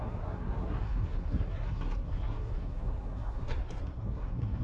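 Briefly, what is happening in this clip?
Wind buffeting the microphone of a bicycle-mounted camera, over the steady rumble of the bike rolling on asphalt.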